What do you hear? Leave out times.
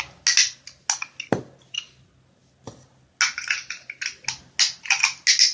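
A small plastic spinning top being handled and wound up for a spin: a string of irregular light plastic clicks and taps, with a couple of duller knocks.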